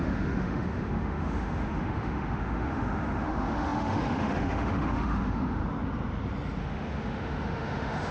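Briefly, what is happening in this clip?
City road traffic: vehicles passing one after another, each swelling and fading away.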